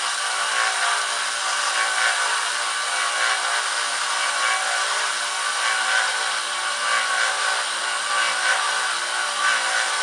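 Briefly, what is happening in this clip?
A 1x30 belt sander runs steadily with a high whine while a sword blade's edge is ground against its belt.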